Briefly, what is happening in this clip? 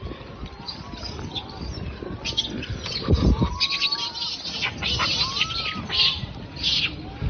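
A troop of wild macaques squealing and screeching in short, sharp, high-pitched calls.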